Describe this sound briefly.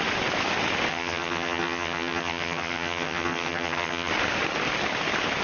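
Heavy rain pouring onto the shelter roof, a steady dense hiss.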